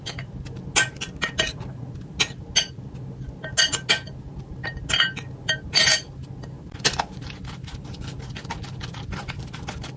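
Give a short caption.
Metal spoon scraping and clicking against a stainless-steel mesh strainer as it presses grated raw potato to squeeze out the liquid. Scattered short scrapes and clicks.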